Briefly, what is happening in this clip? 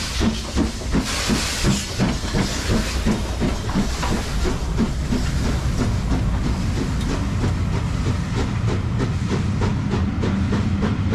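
LMS 4-6-2 Pacific steam locomotive 6233 Duchess of Sutherland pulling away with its train.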